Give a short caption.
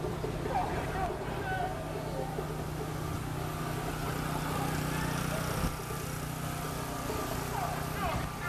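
City street traffic: engines of vans, taxis and cars running and passing close by.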